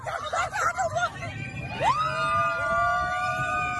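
Excited voices, then about halfway in two voices break into long, high-pitched screams held steady to the end.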